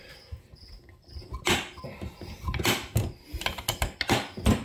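Hex driver clicking and tapping in the crankcase screws of a Husqvarna 266XP chainsaw as the case halves are cinched together over a tight crank bearing. It is a run of irregular sharp clicks starting a little under two seconds in.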